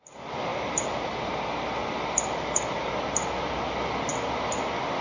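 Outdoor ambience: a steady hiss of background noise, with six short, very high bird chirps that each drop in pitch, scattered through it.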